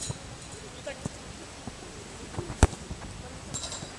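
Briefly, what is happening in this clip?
A football being kicked on an outdoor pitch: several sharp thuds.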